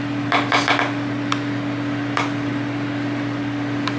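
A spoon scooping guacamole from a bowl into a small plastic container, giving a handful of light clicks in the first two and a half seconds, over a steady low hum.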